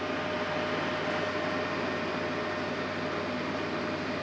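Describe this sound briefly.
Body-shop work on a steel replacement quarter panel being fitted to a car body.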